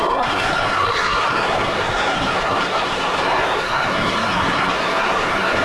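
Indistinct voices over a dense steady background noise, with a thin high steady tone running through it.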